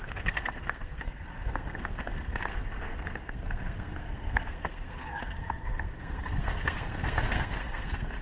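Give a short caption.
Wind buffeting the microphone of a mountain bike descending a dirt and loose-gravel trail, with the crunch and rattle of tyres and bike over the stones.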